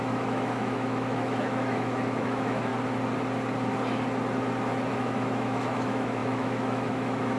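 Steady low electrical hum, unchanging in pitch and level, with nothing else standing out.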